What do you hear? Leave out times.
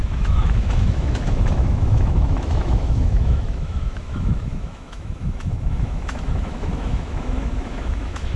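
Mountain bike riding fast down a dirt singletrack: wind rumbling on the camera's microphone, with tyres on dirt and the bike rattling and clicking over bumps.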